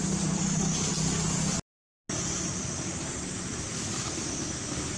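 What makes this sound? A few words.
ambient noise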